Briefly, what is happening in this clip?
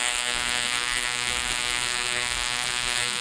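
1955 Cessna 180's piston engine and propeller running steadily, a faint, even hum with no change in pitch or level.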